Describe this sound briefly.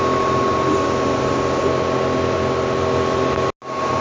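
Makeblock Laserbox Rotary CO2 laser cutter running as it works on cardboard.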